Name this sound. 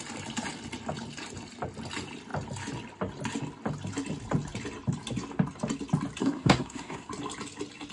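pouring water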